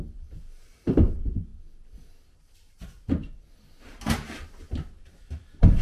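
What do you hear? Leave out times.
Scattered wooden knocks and clatter as a long level is set against and lifted off wooden wall studs.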